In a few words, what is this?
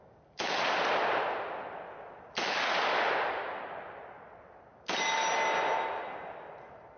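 revolver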